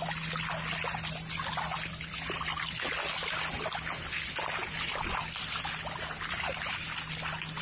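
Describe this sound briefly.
Water trickling and splashing irregularly as hands work through shallow water and a fishing net, searching for fish.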